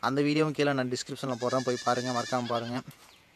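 A man speaking in Tamil, with a short pause near the end.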